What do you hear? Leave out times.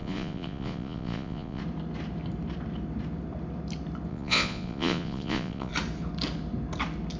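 A person eating close to the microphone, chewing and biting rice noodles in curry sauce and crisp pork crackling, with wet mouth clicks and smacks.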